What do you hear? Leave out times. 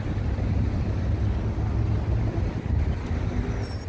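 Heavy road traffic alongside: car and truck engines running in congested lanes, a steady low rumble.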